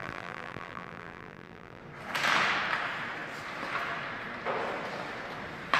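Ice hockey play at the boards: skates scraping the ice, with sticks and the puck banging against the boards and glass. It is fairly quiet at first, then the scraping and banging start suddenly about two seconds in, and again loudly near the end.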